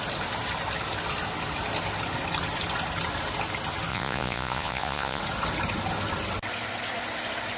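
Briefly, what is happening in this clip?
Steady trickle of running water in an aquarium tank.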